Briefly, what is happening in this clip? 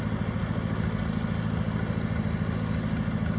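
Ford 960 tractor's four-cylinder engine running steadily at a low, even speed.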